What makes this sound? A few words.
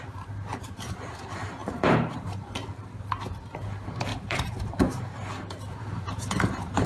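bowl scraper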